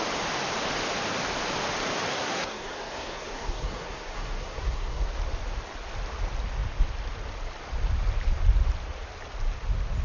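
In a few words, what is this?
outdoor ambience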